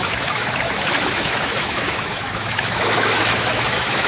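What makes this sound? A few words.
waves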